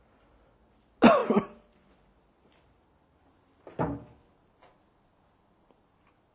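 A person coughs twice, the first cough louder, then a shorter second one a few seconds later.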